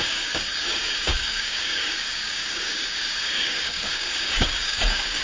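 Steady hiss, with a few light knocks as the hot coffee pot is handled.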